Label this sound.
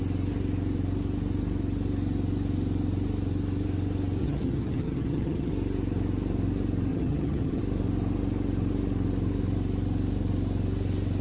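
motorcycle exhaust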